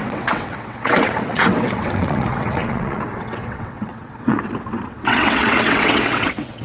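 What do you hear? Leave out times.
Aiper Seagull Plus robotic pool cleaner being lowered into a pool by its handle.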